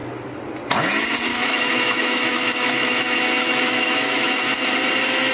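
Anex electric blender-grinder motor switched on about half a second in. It spins up quickly to a steady high whine while grinding dry roasted chickpeas and seeds to a fine powder, then winds down near the end as it is switched off.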